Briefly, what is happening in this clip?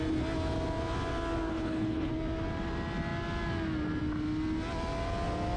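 Suzuki GSX-R sportbike engine at racing speed on track, recorded onboard. Its pitch climbs and falls several times as the throttle is opened and rolled off through the corners, over a steady rush of wind noise.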